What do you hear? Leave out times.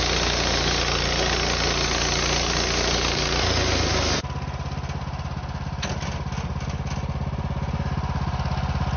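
Wood-Mizer LT15 band sawmill running steadily as its band blade is pushed through a Ponderosa pine log, with a steady whine over the engine noise.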